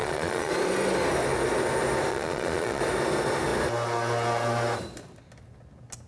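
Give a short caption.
Countertop glass-jar blender running, churning crumbled tofu and peach pie filling into a smoothie.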